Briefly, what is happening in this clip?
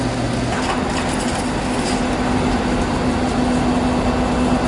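Instant ramen being unpacked into a foil tray over a steady machine hum.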